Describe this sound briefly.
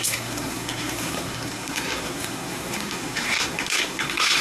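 A longhaired cat biting and crunching bits of food taken from chopsticks: scattered clusters of short crisp crunches and clicks over a steady low hum.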